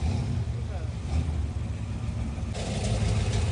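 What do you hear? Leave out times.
Engines of American show cars running at low speed as they drive slowly past one after another.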